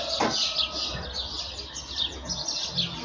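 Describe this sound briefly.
Small birds chirping continually in quick, overlapping high chirps. A few sharp clicks and a faint low hum sound in the background.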